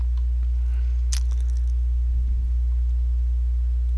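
Steady low electrical hum with a few stacked overtones, carried on the recording throughout. A single sharp click about a third of the way in.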